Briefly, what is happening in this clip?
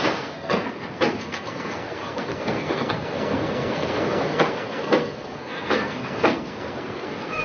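Norfolk Southern freight train's cars rolling past close by, wheels knocking and clicking over the rail joints under a steady rumble.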